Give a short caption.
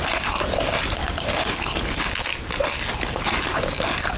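Close-miked biting and chewing of a crisp-crusted McDonald's raspberry cream cheese pie: a dense run of crackly crunches from the fried pastry shell with wet chewing in between.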